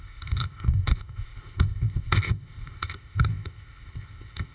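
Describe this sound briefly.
A J/24 sailboat under way to windward: gusting wind buffets the microphone in an uneven low rumble, over the hiss of water along the hull.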